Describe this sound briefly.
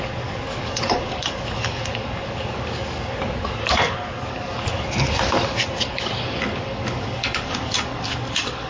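Scattered small metallic clicks and clinks at irregular intervals from vice grips and needle-nose pliers working on a mower's rubber fuel line at the fuel filter.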